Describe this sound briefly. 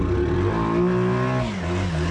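ATV engine revving hard as the four-wheeler pushes through deep pond water.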